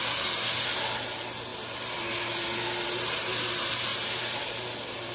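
Onions, celery and carrots sizzling in melted butter in a Power XL StirMax multi cooker's pot while its motorized stirring paddle turns them, a steady sauté sizzle.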